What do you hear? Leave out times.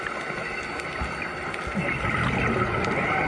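Underwater whine of a diver propulsion vehicle's electric motor and propeller, a steady hum of several tones over rushing water.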